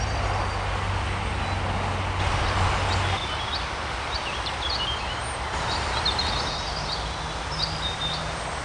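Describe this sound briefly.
Outdoor canalside ambience: a steady low rumble with faint bird chirps now and then. The background changes abruptly a few times where separate clips are spliced together.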